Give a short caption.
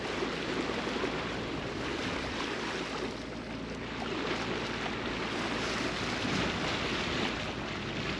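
Seawater washing past a sailing yacht's hull on a calm sea, with wind rumbling on the microphone.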